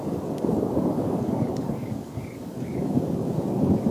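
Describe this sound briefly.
Thunder from a departing thunderstorm.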